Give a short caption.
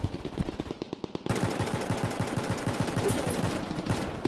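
Sustained automatic gunfire.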